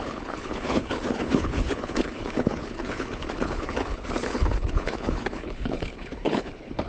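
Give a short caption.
Mountain bike riding noise on a camera mounted on the rider: wind buffeting the microphone while the tyres and bike clatter over rock, with many sharp knocks.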